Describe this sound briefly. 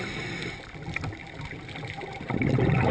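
Scuba regulator breathing heard underwater.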